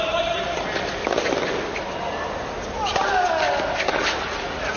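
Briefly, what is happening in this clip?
Tennis ball struck and bouncing in a rally, heard as sharp pops over crowd voices and calls.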